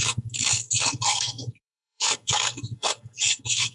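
A thin sheet of paper torn by hand in a series of short rips, pausing briefly about two seconds in.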